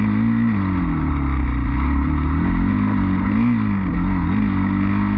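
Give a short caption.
Enduro dirt bike engine under way.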